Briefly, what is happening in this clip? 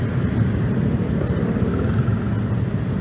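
Steady road traffic, with motorcycle and car engines running close by.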